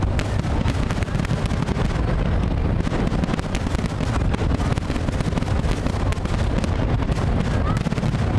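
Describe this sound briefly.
Fireworks display: a continuous barrage of aerial shells bursting in dense, overlapping bangs over a constant low rumble.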